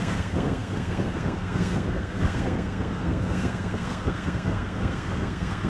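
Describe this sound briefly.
Rigid inflatable boat running at high speed through choppy water: a steady engine drone under heavy wind buffeting on the microphone, with repeated splashes as the hull slams through waves and spray.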